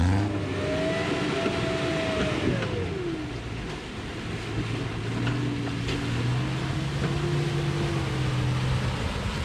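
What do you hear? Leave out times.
Off-road 4x4 engine revving up and down repeatedly under load.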